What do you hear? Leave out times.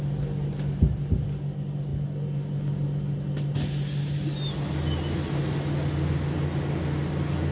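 Cabin sound of a KAMAZ-6282 electric bus standing at a stop: a steady low electric hum throughout.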